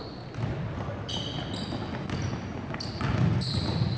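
Basketball game on a gym floor: a basketball bouncing, with repeated short, high squeaks of sneakers on the hardwood.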